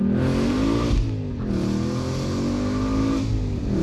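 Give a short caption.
Roush Jackhammer Mustang's supercharged V8 heard from inside the cabin, accelerating hard with a rising engine note.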